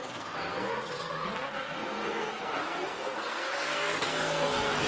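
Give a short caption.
Drift cars sliding in a tandem run. Their engines rev up and down hard while the tyres squeal.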